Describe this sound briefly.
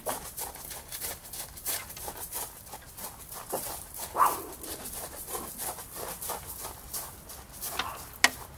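A dog whimpering and giving a few short yelps, among scattered clicks and knocks.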